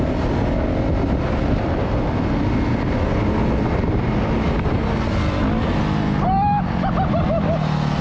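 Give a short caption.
Dirt bike engine running, its pitch drifting up and down, under a heavy steady rush of noise.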